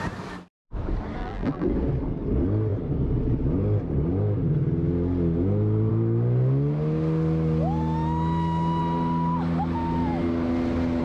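Jet ski engine running at low speed with a wavering pitch, then rising as it accelerates about five and a half seconds in and holding a steady high pitch. About seven and a half seconds in, a rider lets out a long high shriek over it.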